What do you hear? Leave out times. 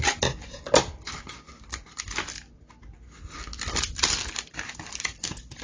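Bakugan Battle Brawlers trading-card booster pack being torn open and its wrapper crinkled by hand, in irregular bursts of tearing and rustling.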